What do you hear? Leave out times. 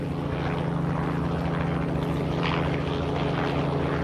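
The four radial engines of the Boeing B-17 Flying Fortress 'Aluminum Overcast' running with a steady low drone.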